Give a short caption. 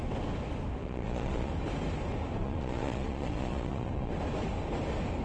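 Express train coaches running at speed, heard from an open coach door.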